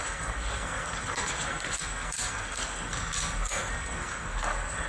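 White beech mushrooms being scraped with a metal ladle from a plastic colander into a pot of hot broth: soft splashing and a series of sharp ladle clicks, the loudest a little over two seconds in, over a steady low hum.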